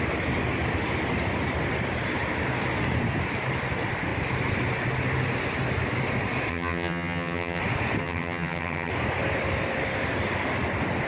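Steady wind noise on the microphone mixed with the rumble of road traffic.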